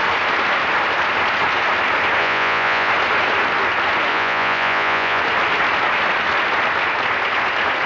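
Studio audience applauding: a long, steady round of applause that follows the end of a sung number, on a 1948 radio broadcast recording.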